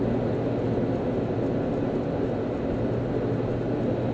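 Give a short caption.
Steady cabin noise of a car cruising at freeway speed: a constant low hum under an even rush of road noise.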